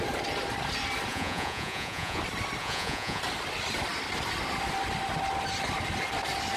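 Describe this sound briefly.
Central Railway suburban EMU local train running close by, its wheels clattering steadily over rail joints. A thin steady whine comes and goes in places.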